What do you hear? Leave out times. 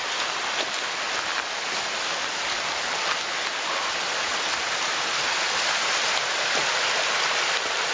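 Steady rain falling through woodland, mixed with the rush of a small stream.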